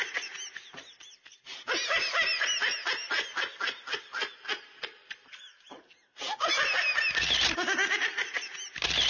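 People laughing in quick, repeated chuckles, in three stretches with short breaks between them. Near the end, two short loud bursts of noise cut through the laughter.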